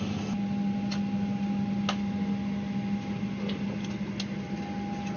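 Steady mechanical hum of a vehicle cabin, carrying a low tone and a higher whine that do not change, with a few sharp clicks about one, two and four and a half seconds in.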